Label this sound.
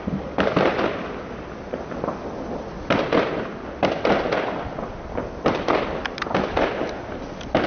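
fireworks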